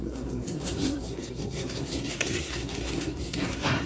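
Dry barbecue rub shaken from a shaker jar onto raw chicken skin: faint, irregular rattling and pattering of the granules.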